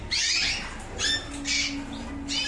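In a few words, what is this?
conure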